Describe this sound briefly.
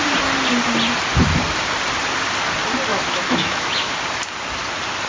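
Steady rain falling on the surrounding foliage and ground, a constant hiss.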